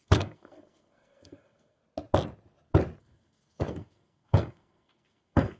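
About seven heavy, sharp strikes on the broken outer joint of a Toyota T100 front axle shaft, knocking it apart. Its bearing cup has blown apart inside.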